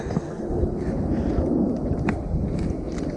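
Steady low rumble of wind and water around a small fishing boat, with a few faint knocks and one sharper click about two seconds in.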